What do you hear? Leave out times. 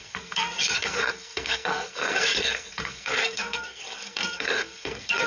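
A metal spoon stirring and scraping vegetables around a nonstick pot in repeated strokes, with a light clink of metal on the pot now and then. Under it the vegetables sizzle in hot oil as they stir-fry.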